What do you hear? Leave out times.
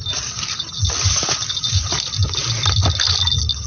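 Rustling, knocking and light clinking as a freshly caught fish and the fishing tackle are handled on the bank, over a steady high-pitched drone of night insects.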